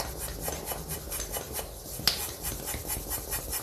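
Quick, repeated scraping strokes on the rubber inner tube of a Xiaomi M365 scooter, several a second, as the tube is rubbed and worked by hand during a puncture repair, with one sharper click about two seconds in.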